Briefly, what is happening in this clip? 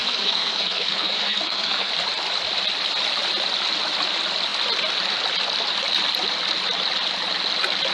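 Shallow rocky stream running over stones and small falls, a steady, fairly loud water noise heard close to the water.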